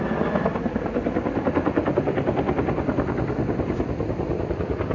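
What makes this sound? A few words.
motor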